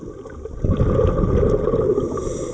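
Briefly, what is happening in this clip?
Scuba diver breathing through a regulator underwater.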